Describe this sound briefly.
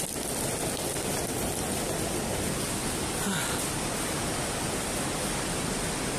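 Steady rain falling, an even hiss.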